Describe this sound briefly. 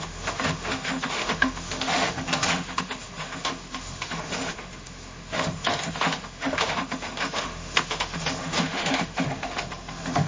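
JCB 3DX backhoe loader's diesel engine running steadily as the backhoe digs.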